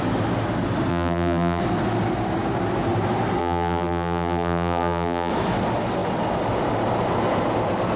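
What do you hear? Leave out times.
MTR Kwun Tong Line electric train pulling out of the station and gathering speed. It runs with a steady rumble of wheels on track and a motor whine that rises slowly in pitch as it accelerates.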